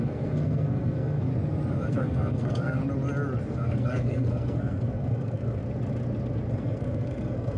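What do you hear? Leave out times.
Semi truck's diesel engine running steadily under way, heard from inside the cab as a continuous low drone.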